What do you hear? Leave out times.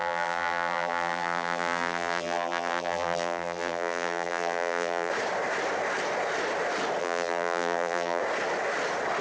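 High-speed passenger train hauled by an EP20 electric locomotive passing close by at speed. A loud rush of wheels and air builds as the locomotive arrives.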